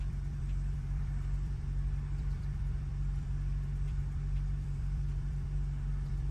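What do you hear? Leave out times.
Maserati GranTurismo's V8 idling with a steady low hum, heard from inside the cabin.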